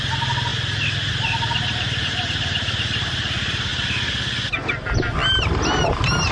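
A steady early-morning background of insects and faint bird chirps. About four and a half seconds in it gives way to domestic fowl calling close by in quick, repeated short calls, with low bumps of wind on the microphone.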